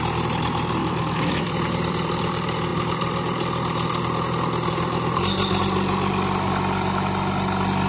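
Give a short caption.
Diesel engine of a JCB 3DX backhoe loader running steadily while its front loader bucket pushes soil. The engine note shifts abruptly several times as the load and throttle change.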